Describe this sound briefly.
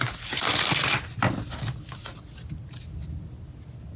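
Tarot deck being shuffled by hand: two quick bursts of rapid card flutter.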